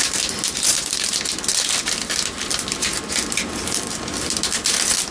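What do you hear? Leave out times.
A 2010 Upper Deck baseball card pack being opened by hand.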